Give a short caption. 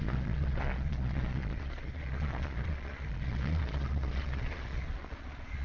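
Mountain bike descending a rocky trail: a steady loud wind rumble on the helmet camera's microphone, with frequent knocks and clatter as the tyres and bike hit rocks.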